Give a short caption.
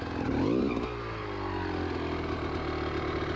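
GasGas EC300 two-stroke single-cylinder dirt bike engine revving under hard off-road riding, its pitch rising and falling constantly with the throttle.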